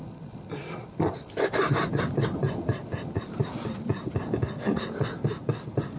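Laughter: short, pitched bursts several times a second, starting about a second in.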